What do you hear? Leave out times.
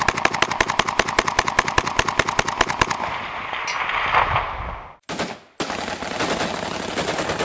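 Close assault-rifle fire: several single shots.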